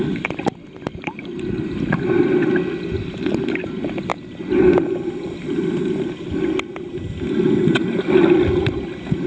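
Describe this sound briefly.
Muffled underwater noise heard through a submerged camera: water moving and gurgling around it, swelling and fading unevenly, with a few faint ticks.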